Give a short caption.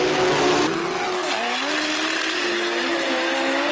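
Drag-racing engines, the 1000 hp Supra-engined Toyota pickup and its opponent, held at steady high revs on the starting line.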